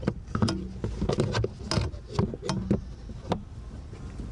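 Irregular plastic clicks and knocks as a new HVAC blend door actuator is pushed into place and lined up into its clip grooves under a car's dashboard, over a low steady hum.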